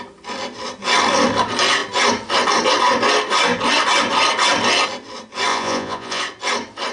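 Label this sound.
file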